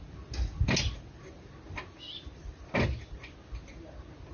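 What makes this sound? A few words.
brake drum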